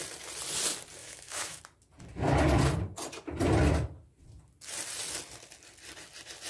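Plastic bag of sugar rustling and crinkling as it is handled, in several short bursts with two louder ones in the middle.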